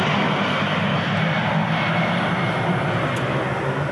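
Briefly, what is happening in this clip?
Jet airliner's engines at takeoff power.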